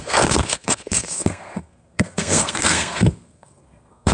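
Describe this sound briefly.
Handling noise from a handheld camera's microphone rubbing and knocking against clothing: bursts of rustling and knocks with short silences between them.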